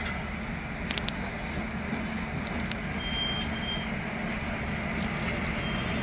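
Electric locomotive approaching slowly at low speed, with a steady low hum that grows gradually louder as it nears.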